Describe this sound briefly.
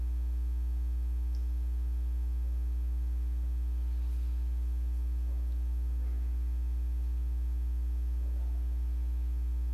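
A steady low electrical hum with a fainter steady higher tone over it, in a pause with almost nothing else sounding.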